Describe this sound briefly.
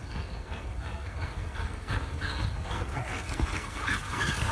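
A dog panting in quick, rhythmic breaths that grow steadily louder.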